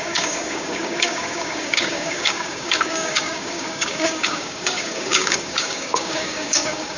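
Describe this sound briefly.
Close-up eating sounds: irregular sharp clicks and smacks as grilled fish is chewed and picked off its bones and lettuce leaves are handled, over a faint steady background drone.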